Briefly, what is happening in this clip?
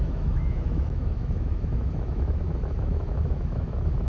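Steady low rumble inside a coach bus standing with its engine idling.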